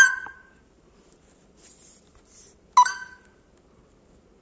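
Indian ringneck parrot giving two short, loud calls, one at the start and one about three seconds later.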